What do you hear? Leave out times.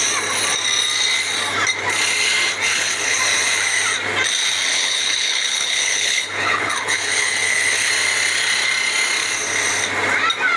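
Wood lathe running steadily with a motor hum underneath, while a hand-held steel chisel scrapes and cuts the spinning wooden charpai leg in a continuous rasping.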